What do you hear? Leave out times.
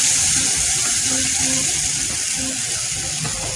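Pancake batter sizzling in a lightly oiled non-stick frying pan on low-medium heat, a soft steady hiss that slowly dies down as the batter settles.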